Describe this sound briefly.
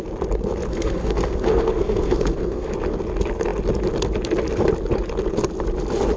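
Mountain bike riding fast over a loose, rocky gravel trail: a steady rumble of tyres and wind on the mounted camera, with frequent rattles and knocks from the bike over the stones.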